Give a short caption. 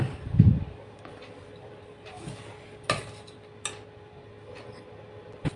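Steel spoon clinking against a stainless-steel pot and a glass bowl as syrupy amla (Indian gooseberries) are spooned across and stirred: a string of light clicks and taps.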